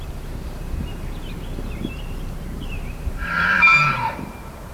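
Rutting bull elk bugling once, about three and a half seconds in: a short high whistle with a low growl beneath it that drops in pitch.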